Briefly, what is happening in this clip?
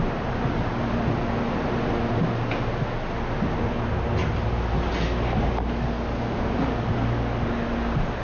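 Standing electric commuter train humming steadily from its onboard equipment, a low hum with fainter higher overtones that swells and eases a few times.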